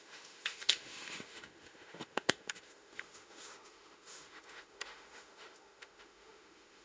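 Dumeril's monitor biting and crunching its food: a string of sharp cracks and clicks, loudest about a half and two seconds in, with lighter ones after.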